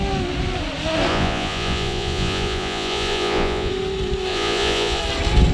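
Parrot Anafi quadcopter's propellers humming as the drone flies, a steady tone that wavers slightly in pitch.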